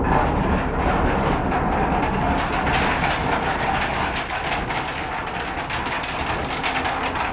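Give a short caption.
Old ore-mill machinery running with a continuous, dense clattering rattle.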